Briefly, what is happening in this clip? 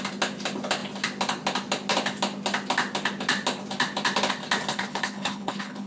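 Rapid clicking and tapping of hand-mixing in a bowl, a utensil knocking against the bowl as the Crisco, sugar and water mixture is beaten for akutaq.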